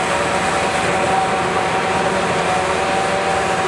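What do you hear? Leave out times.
Forage harvesting machinery, a John Deere self-propelled forage harvester and a tractor pulling a forage wagon, running steadily while chopping corn silage: a loud, even machine drone with a steady high whine.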